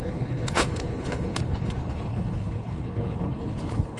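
Steady low rumble of wind on the microphone, with a few sharp clicks and crunches, the loudest about a second in, as a wire crab net is handled and thrown and feet shift on gravel.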